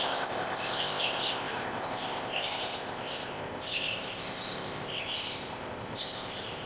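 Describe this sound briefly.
Small birds chirping and chattering in irregular bursts of quick, high notes over a steady background hiss.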